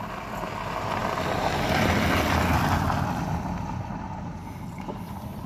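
A vehicle passing by on a gravel road: tyre and engine noise swelling up, peaking about halfway through, then fading away.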